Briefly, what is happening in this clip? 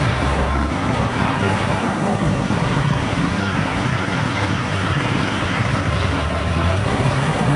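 A large engine running steadily.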